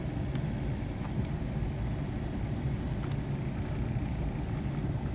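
Car engine running with a steady low hum, heard from inside the cabin, with a few faint ticks.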